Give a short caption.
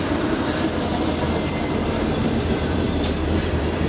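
CSX freight train's diesel locomotive air horn sounding the grade-crossing signal: two long blasts, one short, one long.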